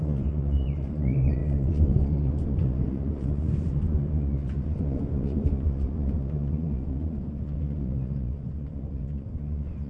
Sound effects > Natural elements and explosions
Summer Storm in Sicilian Countryside
nature, wind, sicilia, thunder, field-recording, storm, birds